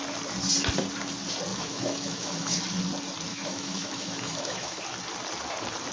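Watery simmering and dripping of par-boiled rice being scooped from its hot water with a metal slotted spoon and layered onto vegetable curry in a pan, with a few sharp metal clinks of the spoon against the pan, the loudest about half a second in.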